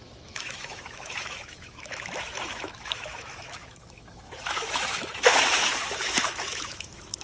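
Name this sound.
fish splashing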